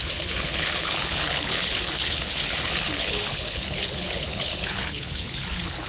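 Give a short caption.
Water from a garden hose spraying over a sheep's wet fleece and splashing onto concrete: a steady hiss.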